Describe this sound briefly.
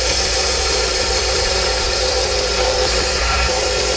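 Small wet saw slicing through a piece of rough opal, a steady grinding hiss as the stone is fed into the blade.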